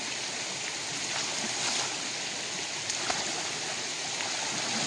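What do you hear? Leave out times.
Shallow rocky stream rushing steadily over stones, with a few short splashes as someone wades and reaches into the water.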